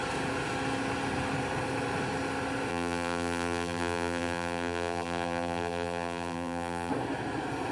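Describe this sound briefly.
Kobelco SK200 hydraulic excavator's diesel engine running steadily under load as it digs and swings soil, with a tone that comes and goes and two swells in the noise. A few short sharp clanks from the bucket and boom linkage.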